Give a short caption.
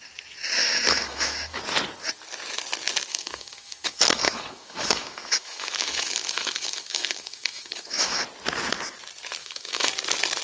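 Gym chalk powder and lumps being crumbled and sifted by hand into a plastic tub.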